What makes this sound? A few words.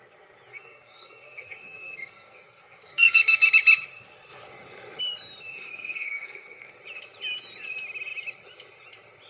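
woodpecker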